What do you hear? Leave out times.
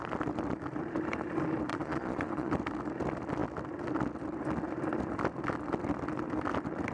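Road bike riding on a tarmac lane, heard through a camera mounted on the bike: a steady rumble of tyre and road vibration with wind on the microphone, and frequent small knocks and rattles from the mount over bumps.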